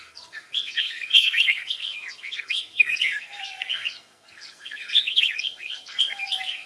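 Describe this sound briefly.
Caged red-whiskered bulbuls singing.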